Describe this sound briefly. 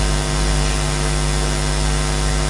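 Steady electrical mains hum: a low, even drone with a stack of evenly spaced overtones.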